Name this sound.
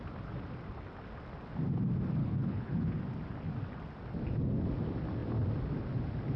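thunderstorm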